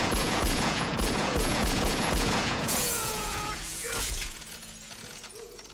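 A long burst of rapid gunfire, shot after shot for about three seconds. It gives way to a crash of shattering glass that dies away.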